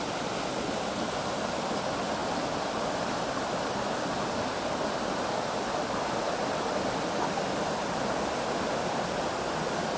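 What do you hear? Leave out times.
Shallow rocky river running over stones: a steady, even rush of water.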